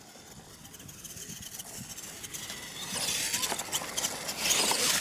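Radio-controlled monster truck driving fast on dirt: motor whine and tyres churning loose soil, with a short rising whine as it speeds up. It gets much louder about three seconds in as it comes close, with a few knocks near the end.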